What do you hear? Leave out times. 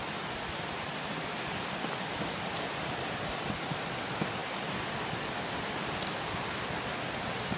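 Steady rushing roar of a nearby waterfall and mountain creek, with a few light clicks.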